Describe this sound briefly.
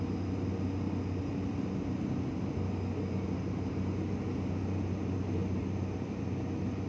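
Steady drone of a small propeller airliner's engine heard from inside the cabin in flight: a deep, even hum with steady tones above it.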